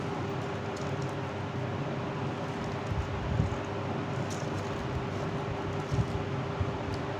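Steady background hiss with a constant low hum, like a running fan, and a few soft low knocks from paper strips being pressed and folded by hand on a table.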